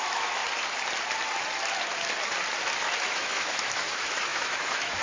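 Large audience in a hall applauding, a steady dense clapping that holds at an even level throughout.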